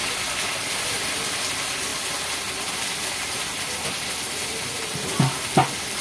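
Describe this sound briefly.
Cassava leaves dropped into a hot oiled wok: a sizzle starts suddenly and carries on steadily as they fry. A few sharp knocks of a utensil against the wok come through it, the loudest ones late on.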